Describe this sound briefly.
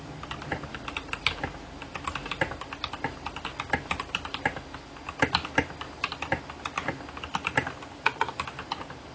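Fast typing on a TKL mechanical keyboard built with hand-lubed JWICK Red linear switches: a dense, irregular stream of key clacks.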